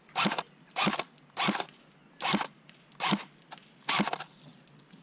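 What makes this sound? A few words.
airsoft gun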